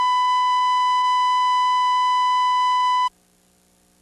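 Steady, high test tone on a video tape's countdown leader, running loud and unchanging, then cutting off suddenly a little over three seconds in.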